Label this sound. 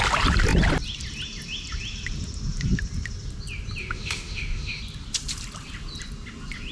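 bird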